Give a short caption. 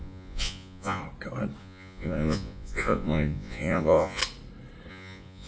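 A knife cutting and plastic shrink-wrap being picked and peeled off a hot sauce bottle's cap. Scattered sharp clicks and crackles.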